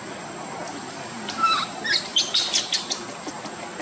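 Bird chirping: a quick run of short, sharp high chirps a couple of seconds in.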